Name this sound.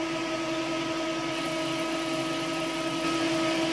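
lathe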